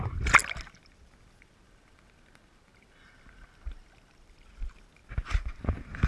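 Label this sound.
water splashing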